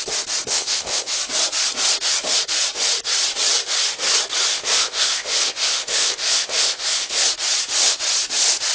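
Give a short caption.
Sandpaper rubbed back and forth in quick, even strokes, a steady scratchy hiss.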